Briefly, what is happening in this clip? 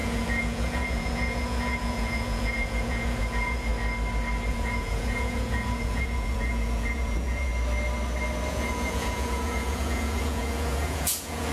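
A VIA Rail passenger train led by an F40PH-2 diesel locomotive rolls past slowly as it pulls out, its heavy, steady rumble and engine drone carrying on as the stainless-steel coaches pass.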